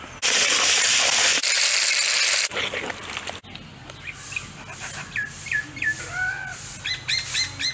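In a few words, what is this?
water splashing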